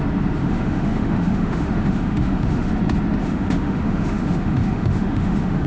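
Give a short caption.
Fingertip tapping and sliding on the glass touchscreen of a Tesla Model Y while drawing, giving a few faint taps, over a steady low background rumble.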